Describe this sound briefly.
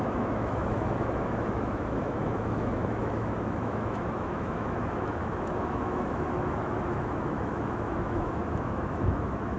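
Steady low rushing noise of seaside wind on an unshielded camcorder microphone.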